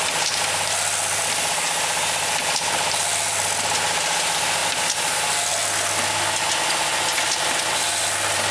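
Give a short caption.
GF-4J essential oil filling, plugging and capping machine running steadily: a constant mechanical whir and hiss.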